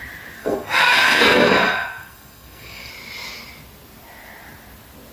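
A woman breathing hard with the effort of an abdominal curl: a strong breath out lasting about a second, then a fainter breath a second later.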